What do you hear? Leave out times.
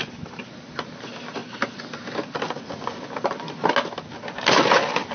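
Cardboard Funko Pop box being opened by hand and its clear plastic tray slid out.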